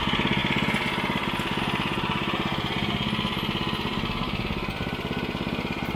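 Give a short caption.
Small gasoline engine of a bandsaw sawmill running steadily.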